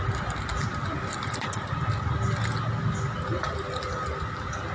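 Outdoor street background: a steady low rumble with a faint steady hum, and one sharp click about one and a half seconds in, then a fainter click later.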